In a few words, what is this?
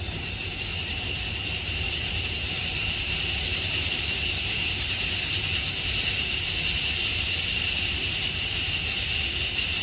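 pressure cooker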